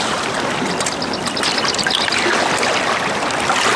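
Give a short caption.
Water lapping and splashing on a rocky sea shore, with stones and gravel clicking as they are handled.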